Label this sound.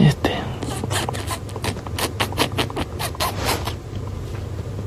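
phone screen taps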